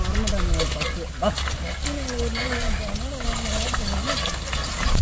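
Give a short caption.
A voice held in two long, wavering wordless tones.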